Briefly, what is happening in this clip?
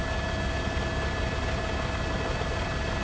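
Steady drone of a helicopter's engine and rotor, with a constant high whine over a low rumble.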